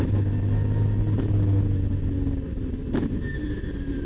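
RB26 twin-turbo straight-six of a Nissan R32 Skyline race car, heard loud from inside the cabin, running hard near 7,500 rpm. It takes an upshift and pulls on at lower revs, then eases off near the end, with a few sharp clicks along the way.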